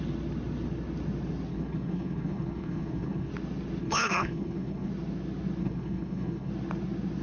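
A cat purring steadily and closely, a low rumble with a rapid flutter. About halfway through there is one short, wavering, high-pitched call.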